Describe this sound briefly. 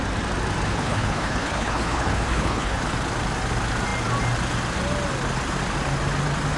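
Street traffic noise with a vehicle engine running.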